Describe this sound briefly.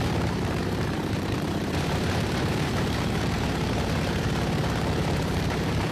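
Shvetsov ASh-62IR nine-cylinder radial aircraft engine running steadily at a loud idle.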